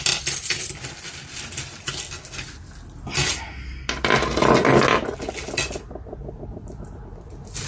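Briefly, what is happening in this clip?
Costume jewelry, metal rings and beaded charms, clinking and rattling as it is grabbed in tangles and set down on a wooden table, in irregular bursts with short quiet gaps.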